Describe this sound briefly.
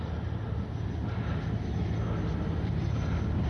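Electric ducted fan of a Freewing JAS-39 Gripen RC jet (80 mm, 12-blade, inrunner brushless motor) spooling up for takeoff.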